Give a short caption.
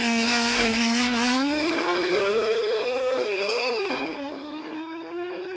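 Two supercars launching side by side off a drag-strip start line. The engines are held at steady high revs.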